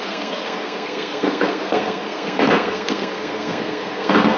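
Nutrient solution from the return pipes of a pumped recirculating deep-water-culture tub pouring and splashing steadily into the reservoir water, like a running tap. Two louder short sounds stand out, one about halfway through and one near the end.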